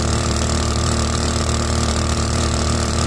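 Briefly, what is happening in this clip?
Small 224cc single-cylinder gas engine driving a 7-inch two-blade prop on a flat-bottom jon boat, running at a steady throttle with no change in speed.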